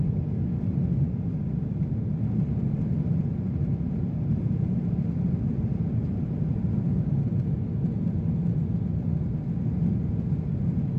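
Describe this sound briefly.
Steady low drone of a jet airliner's cabin in flight: engine and airflow noise heard from a window seat, unchanging throughout.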